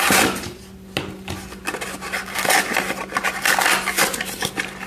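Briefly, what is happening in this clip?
Hands tearing open a toy car blister pack: the cardboard backing card ripping and the clear plastic blister crinkling in irregular bursts.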